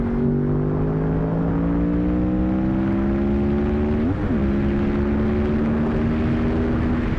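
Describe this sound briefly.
Yamaha R1 inline-four engine accelerating hard.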